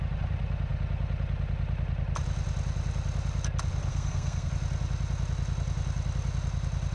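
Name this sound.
ATV engine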